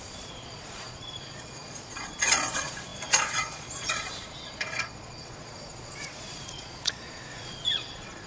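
Scattered rustles and light clicks from hands handling aluminium antenna tubing and a stainless band clamp, in a cluster between about two and five seconds in and a few more near the end, over steady cricket chirring.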